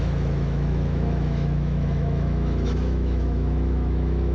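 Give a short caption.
Polaris RZR Turbo S side-by-side UTV's turbocharged twin-cylinder engine running under load as it crawls a rutted dirt trail.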